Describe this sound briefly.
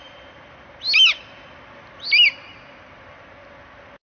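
Birds calling.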